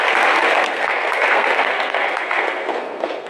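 Audience of high school students applauding, the clapping thinning out and fading away near the end.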